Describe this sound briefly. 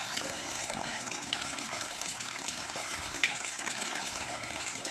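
Water running steadily into a fish pond.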